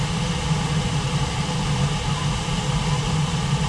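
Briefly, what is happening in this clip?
Steady low roar of Brooks Falls, the waterfall and its rapids on the Brooks River, water pouring over the ledge and rushing through the river.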